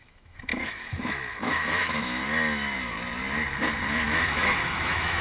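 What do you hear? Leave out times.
Dirt bike engine revving up and down as it is ridden over a rough trail, picked up by a helmet-mounted camera.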